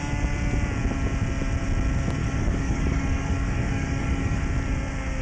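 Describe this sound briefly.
Onboard audio of a small electric FPV plane in flight: its 2202-size 2300 kV brushless motor and 7-inch propeller give a steady whine over heavy wind rush on the camera's microphone.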